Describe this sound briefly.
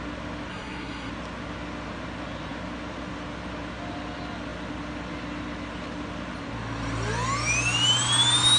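Pratt & Whitney PT6A-60A turboprop of a Beechcraft King Air 350i spun on its starter for a compressor wash, over a steady hum.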